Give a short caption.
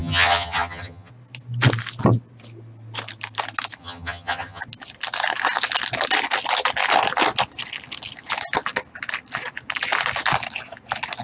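Foil wrapper of a pack of baseball cards crinkling and tearing as it is opened by hand, in repeated bursts with short pauses between them.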